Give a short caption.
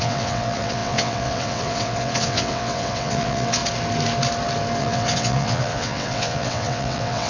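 Toro Ultra electric blower vac running in vacuum mode, its motor giving a steady whine while dry leaves and twigs are sucked up the tube and shredded by the impeller, with many sharp crackles and clicks.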